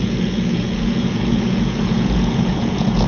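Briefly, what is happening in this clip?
Steady wind rush over a bicycle-mounted camera's microphone while riding a road bike at speed, with low road and tyre rumble underneath.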